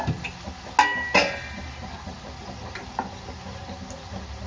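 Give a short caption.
Corn-flour nacho triangles deep-frying in hot oil with a faint steady sizzle.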